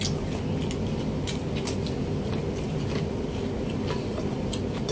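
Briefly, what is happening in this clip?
A man chewing pork adobo with his mouth open to the mic, with many small wet mouth clicks and smacks, over a steady low hum.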